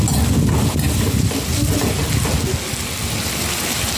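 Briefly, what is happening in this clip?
A tempering of ginger-garlic paste, curry leaves and dried chillies sizzling in hot coconut oil in a small metal pan as a steady crackling hiss.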